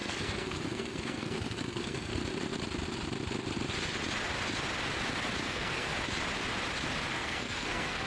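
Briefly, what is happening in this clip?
Electric angle grinder with a thin cut-off disc grinding into a steel splined shaft on a motorcycle engine, re-cutting its worn splines: a steady grinding whine with the motor running throughout.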